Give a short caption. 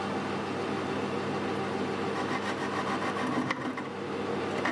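Metal lathe running with a steady motor and gear hum, a long bar turning in a fixed steady.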